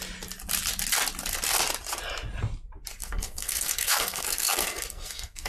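Foil trading card pack wrappers crinkling and tearing as packs are ripped open by hand, in a string of short rustles.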